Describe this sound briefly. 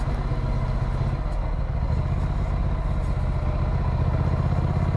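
Ducati Scrambler's air-cooled L-twin engine running under way on the road.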